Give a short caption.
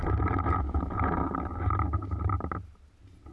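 Rumbling wind and handling noise on a body-worn action camera's microphone as the wearer moves, with scattered clicks and knocks.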